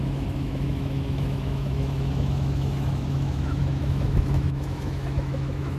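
A steady low hum of a running machine over a low rumble, with a brief faint knock a little after three and a half seconds in.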